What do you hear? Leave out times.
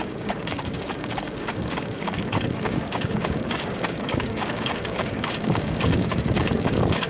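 Standardbred harness horse's hooves beating on the dirt track, with the sulky's frame and wheels rattling close by. The sound grows louder.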